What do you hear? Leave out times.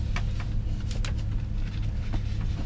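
Scattered light clicks and creaks of a slatted bamboo bed and a woman's movements as she climbs off it.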